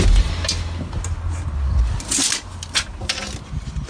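Light, scattered clicks and taps from a steel tape measure being pulled out and held against a vinyl plank floor, with a small cluster of clicks about halfway through.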